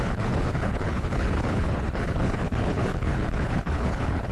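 Heavy wind rush and buffeting on the microphone of a Suzuki scooter riding at about 85–90 km/h, with road and engine noise underneath.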